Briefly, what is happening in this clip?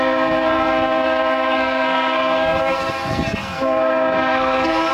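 Freight train locomotive sounding its horn in the grade-crossing pattern, two long blasts, a short one.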